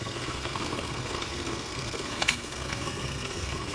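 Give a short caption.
A steady mechanical whirring and rattling runs throughout, with a few sharp clicks.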